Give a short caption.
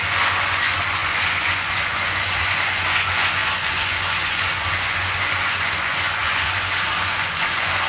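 Several battery-powered Trackmaster toy engines running together on plastic track: a steady whirring rattle of small motors, gears and wheels.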